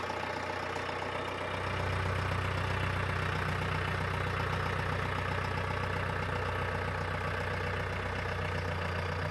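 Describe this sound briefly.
Branson 7845C tractor's diesel engine running steadily with its loader holding a boom sprayer.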